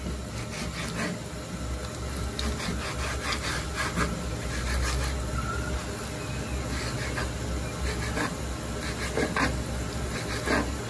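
Kitchen knife slicing and dicing raw chicken breast on a wooden cutting board: irregular taps and scrapes of the blade on the wood over a low steady hum. They stop shortly before the end.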